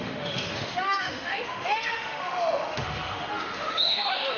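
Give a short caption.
A basketball dribbled and bouncing on a hardwood gym floor, with short squeaks of shoes on the court, over the chatter of a crowd in a large echoing gym.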